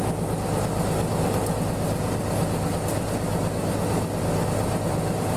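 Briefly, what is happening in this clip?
Diesel engine of a 1999 Hino Blue Ribbon city bus (KC-HT2MMCA) idling steadily while the bus stands still, heard from inside the bus.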